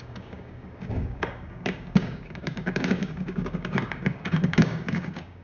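Pry tool working around the plastic case of a Texas Instruments TI-Nspire CX calculator: a rapid run of clicks, taps and scrapes as the case's plastic clips are forced loose. It starts about half a second in, is busiest in the middle and thins out near the end.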